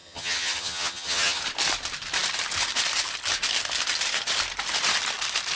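Aluminium foil crinkling and crackling as hands roll and crimp the edges of a foil pack to seal it. The crackling starts a moment in and keeps on without a break.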